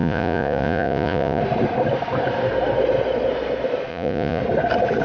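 Muffled underwater noise picked up by a camera in its housing: a steady drone with gurgling through it, and a couple of faint ticks.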